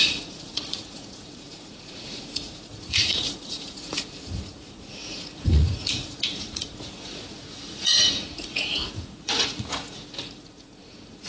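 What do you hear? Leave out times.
Pasta and vegetables sizzling in a frying pan.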